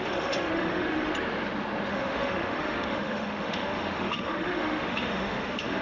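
Large tracked tractor's diesel engine running steadily as it backs up to hitch onto the air drill. In the second half come a few sharp metal clinks from the hitch pin being handled.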